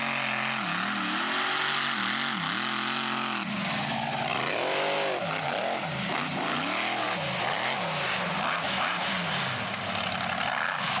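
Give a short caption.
Mega truck's big engine revving hard and letting off again and again, its pitch swinging up and down many times as it drives the dirt obstacle course.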